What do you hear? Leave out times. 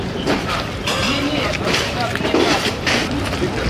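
Indistinct voices in the background, with irregular sharp crunches and clatters of debris underfoot as boots step over broken glass and rubble.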